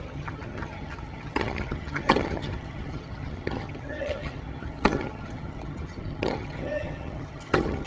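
Tennis ball struck back and forth on a clay court in a practice rally: a string of sharp racquet hits, roughly one every second and a half.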